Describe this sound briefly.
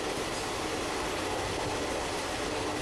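Passenger train running at speed, heard from on board: a steady rumble of wheels on rails with rushing wind.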